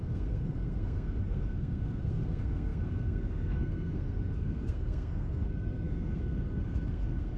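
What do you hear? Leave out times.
Steady rumble of a Boeing 737-800's jet engines and airflow heard inside the passenger cabin during landing.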